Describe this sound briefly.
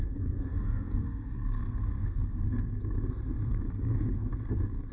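Steady low rumble of wind buffeting a cyclist's action-camera microphone and of the bicycle rolling over rough grass, with small clicks and rattles from bumps in the ground.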